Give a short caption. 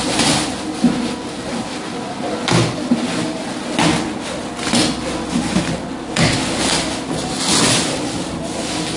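Plastic packing sheet rustling and crinkling as it is cut and pulled off a cardboard carton, with irregular sharp knocks and scrapes as the cardboard box is handled and its flaps opened.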